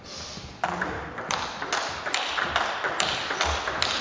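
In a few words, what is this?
table tennis ball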